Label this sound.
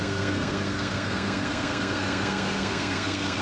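mechanical hum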